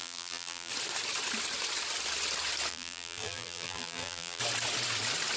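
A thin waterfall pouring down a rock face and splashing steadily onto wet stone, a constant hissing rush of falling water.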